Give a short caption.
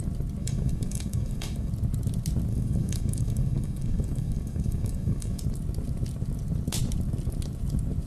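Wood fire burning in a fireplace: irregular sharp crackles and pops over a low, steady rumble, with a few louder pops along the way.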